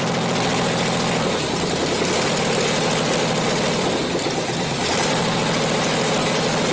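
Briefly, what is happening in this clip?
Chevrolet small-block 350 V8 on a test stand firing up.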